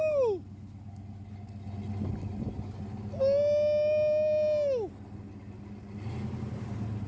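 1968 Chevrolet Impala's 327 V8 idling with a steady low hum. Over it, two loud long held tones, the first cutting off just under half a second in and the second starting about three and a half seconds in and lasting about a second and a half, each sliding down in pitch as it stops.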